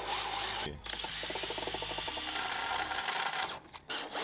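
12-volt cordless drill boring holes through the steel body of a Mazda MX-5 at the chassis rail, for the rollbar mounting bolts. It runs in bursts, stopping briefly about a second in and again near the end.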